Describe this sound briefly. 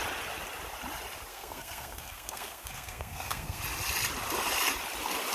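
Small waves washing in and out on a sandy shore, a rising and falling hiss of surf.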